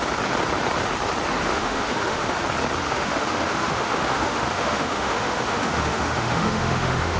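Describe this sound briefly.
Heavy rain falling steadily and drumming on an umbrella overhead, an even hiss.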